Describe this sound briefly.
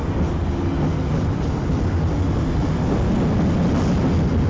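NJ Transit Comet passenger coaches rolling past close by as the train departs.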